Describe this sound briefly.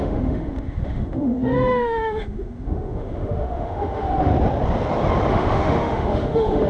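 Wind rushing and buffeting over the action camera's microphone in paragliding flight, a loud, steady rumble.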